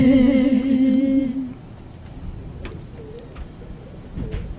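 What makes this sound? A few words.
singing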